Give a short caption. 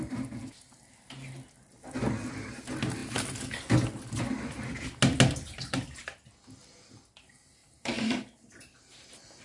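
Water running and splashing.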